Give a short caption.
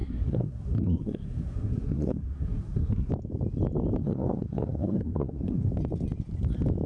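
Strong wind buffeting the microphone.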